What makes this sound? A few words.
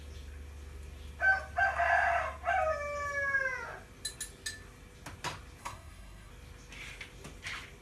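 rooster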